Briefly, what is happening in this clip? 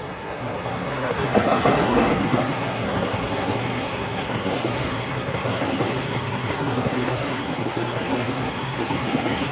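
Electric freight train of container wagons passing close by, its wheels clattering over the rail joints.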